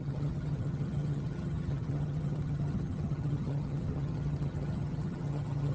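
Motorcycle engines idling at a standstill, a steady low rumble.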